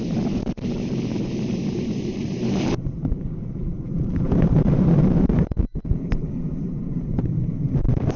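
Super Puma helicopter running, heard from on board as a loud, dense low rumble of rotor and turbines with wind buffeting the microphone. The sound briefly cuts out about five and a half seconds in.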